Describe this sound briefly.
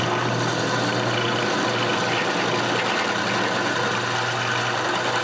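Benchtop drill press running, its bit cutting into a piece of metal angle clamped in a drill press vise: a steady motor hum under the grinding of the cut.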